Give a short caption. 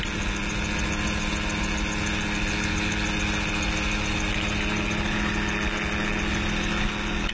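Gyroplane engine and pusher propeller running steadily in flight, a constant drone mixed with heavy wind rush over the open cockpit.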